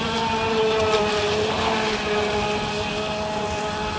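Proboat StealthWake 23-inch deep-V RC boat's brushed electric motor whining steadily as the boat runs on the water, powered by a 2S LiPo. A brief rush of noise rises over the whine about one and a half seconds in.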